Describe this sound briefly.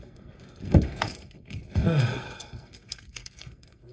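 Keys jangling and clothes and bag rustling, with two brief low vocal sounds.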